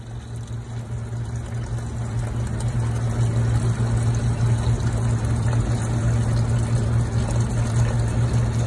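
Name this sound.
pouring liquid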